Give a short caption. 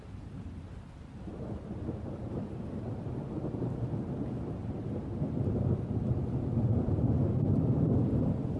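A long rolling thunder rumble over steady rain.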